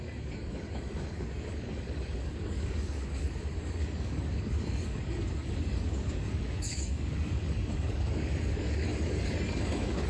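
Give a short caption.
Freight cars of a long manifest train rolling past at trackside.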